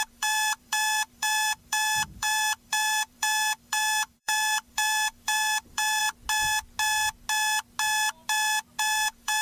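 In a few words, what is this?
alarm clock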